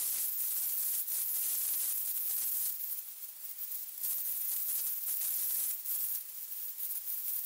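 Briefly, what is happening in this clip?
Steady high hiss with uneven rustling crackle, the noise floor of a night-vision scope's built-in recorder.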